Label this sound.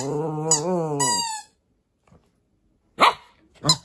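dog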